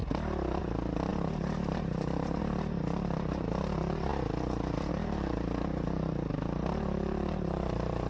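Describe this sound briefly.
Enduro dirt bike engine heard from the rider's helmet, revs rising and falling with the throttle over rough ground.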